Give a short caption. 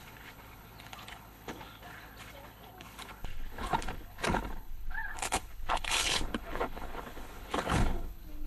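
Gear and bags being handled in a Toyota Sienna minivan's cargo area and its rear seats being folded flat.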